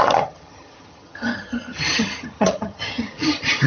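A quick cluster of plastic clicks as an ink pad case is handled and opened on the table. After about a second of quiet, soft murmuring voices and light handling noise follow.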